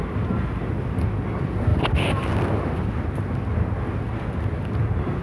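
Steady low background rumble and hiss with no speech. A single short click comes about two seconds in.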